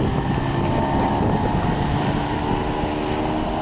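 Small outboard motor on a 10 ft mini power boat running at speed across the water, with a steady engine note.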